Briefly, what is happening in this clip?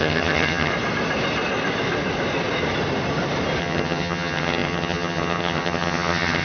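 Intermodal freight train's flatcars, loaded with truck trailers and containers, rolling past with a steady rumble of wheels on rail. High-pitched wheel squeal wavers on and off above it.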